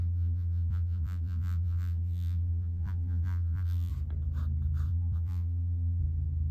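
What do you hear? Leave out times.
Quick, scratchy sketching strokes on a drawing surface, coming in irregular runs with short pauses, over a low steady hum.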